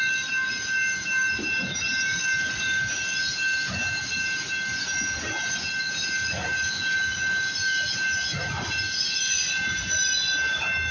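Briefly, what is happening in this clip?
Freight train of autorack cars rolling past at a level crossing, the wheels knocking irregularly over the rail joints and the crossing, with a steady high-pitched wheel squeal over it.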